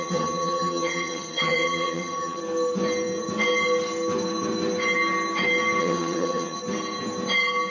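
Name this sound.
bells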